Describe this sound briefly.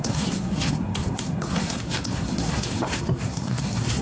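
Sticky foam-bead slime (floam) being kneaded and squeezed by hand in a stainless steel bowl: a continual run of small crackling clicks and squishes over a steady low hum.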